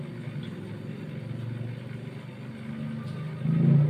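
A low motor drone with several even pitched lines, swelling louder about four seconds in.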